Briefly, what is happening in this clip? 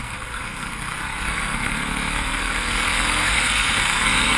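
KTM 450 single-cylinder four-stroke dirt bike engine running under way, mixed with wind rush on the microphone.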